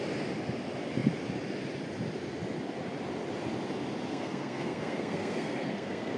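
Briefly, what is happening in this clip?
Steady rush of sea surf washing on the shore, mixed with wind on the microphone.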